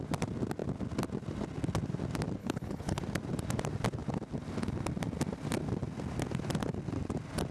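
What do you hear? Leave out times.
Wind buffeting the microphone on a motorcycle at highway speed, with frequent crackling pops, over a steady low rumble of engine and road noise.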